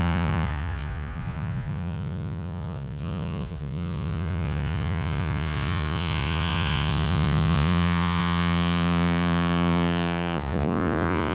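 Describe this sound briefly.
Arctic Cat Panther snowmobile's 303 rotary (Wankel) engine running under load as the sled is ridden, its pitch rising and falling with the throttle.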